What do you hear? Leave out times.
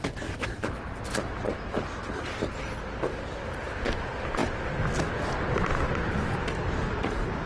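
Footsteps on concrete pavement.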